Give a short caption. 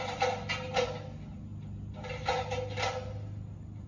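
Steady high-pitched insect chorus.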